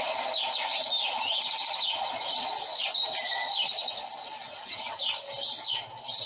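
A chorus of songbirds: a dense stream of overlapping chirps, much of it house sparrows' chip calls, with other birds singing in the mix. A steady background rush sits under the birds and fades about halfway through.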